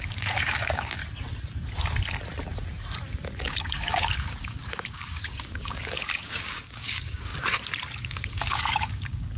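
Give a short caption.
Hands sloshing and squelching through a shallow muddy puddle, scooping water and mud in irregular bursts.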